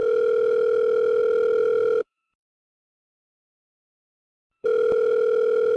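Telephone ringback tone, the ringing a caller hears in the earpiece while the other line rings: a steady tone that sounds for about two seconds, stops for about two and a half seconds, then sounds again.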